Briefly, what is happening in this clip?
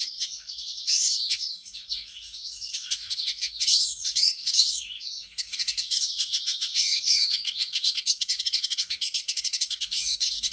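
European goldfinch singing.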